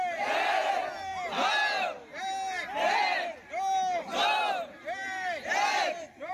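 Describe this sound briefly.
A large group of trainees shouting in unison to the cadence of a push-up drill.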